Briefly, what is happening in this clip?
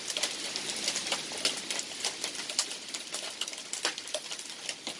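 Steady heavy rain, with a dense patter of individual drops striking close by.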